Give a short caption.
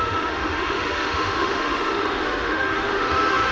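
Tu-22M3's NK-25 jet engines running on the ground.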